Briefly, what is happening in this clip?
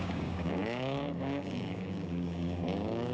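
Several folkrace cars' engines revving hard as the pack races around a dirt track, their pitches rising and falling with each rev.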